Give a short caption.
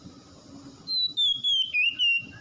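Oriental magpie-robin singing loud, rapid phrases of descending whistles and chirps.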